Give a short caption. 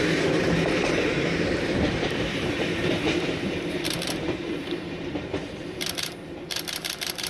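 Fukui Railway electric train passing on a single-track line, its wheels clacking over the rail joints over a steady low hum.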